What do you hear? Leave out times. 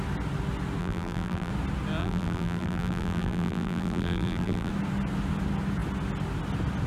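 Steady low drone of a ship underway at sea: a constant hum over a rumble of wind and sea. Faint voices come through briefly a few times.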